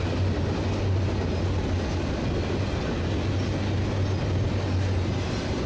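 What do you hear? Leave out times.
Double-stack intermodal freight train's loaded well cars rolling past: a steady, loud rumble and clatter of steel wheels on the rails.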